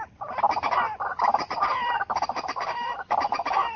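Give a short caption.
White-breasted waterhens calling.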